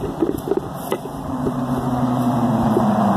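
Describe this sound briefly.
A road vehicle approaching.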